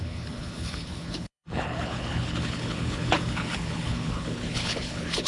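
A tissue rubbing and wiping the dirty plastic of a motorcycle's tail light and rear bodywork, with a few scratchy strokes that come thickest near the end, over a steady low hum. The sound cuts out completely for a moment about one and a half seconds in.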